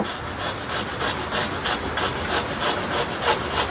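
Hand sawing with a cheap coping saw, cutting sideways across a piece of MDF: quick, even strokes, about four or five a second. The thin blade has too much play and bends in the cut.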